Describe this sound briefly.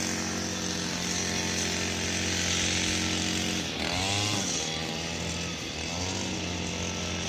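Gas string trimmer (weed eater) engine running throughout, its pitch dropping and climbing again a few times as the throttle is let off and opened while cutting.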